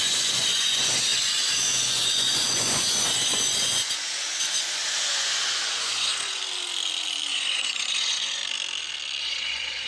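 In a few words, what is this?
angle grinder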